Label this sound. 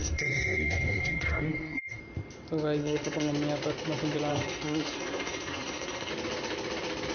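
sewing machine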